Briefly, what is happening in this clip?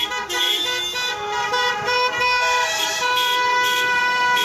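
Many car horns honking at once in long, overlapping blasts from a slow-moving line of passing cars, with engine and tyre noise beneath.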